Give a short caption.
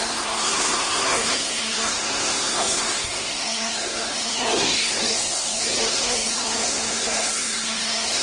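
1400-watt INGCO electric pressure washer running: its motor-driven pump hums steadily under the hiss of the high-pressure water jet spraying onto a car's body.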